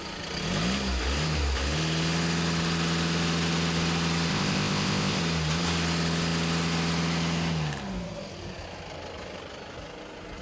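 2015 VW Golf TDI's 2.0-litre turbodiesel four-cylinder, heard at the exhaust tips. It is blipped and then revved from idle and held steady at its no-load limit of about 2,500 RPM for some six seconds. It then drops back to idle and starts to rise again near the end.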